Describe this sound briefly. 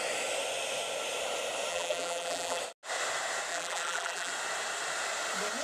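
Handheld hair dryer blowing steadily while drying a dog's wet fur.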